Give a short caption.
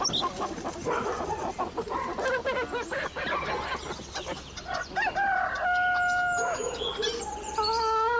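Chickens clucking and calling.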